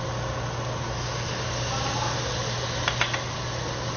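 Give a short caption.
Meat sizzling on a tabletop barbecue grill under the steady hum of an overhead exhaust hood, with a few light clicks of tongs and chopsticks on the grill.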